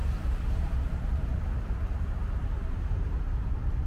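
Steady low rumble with an even hiss above it, with no distinct knocks or clicks.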